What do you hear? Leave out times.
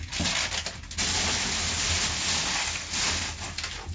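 Irregular rustling and crinkling with many light clicks and taps, over a steady low hum.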